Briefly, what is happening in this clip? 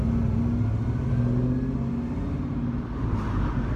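A 1966 Jeep Wagoneer heard from inside the cabin while driving.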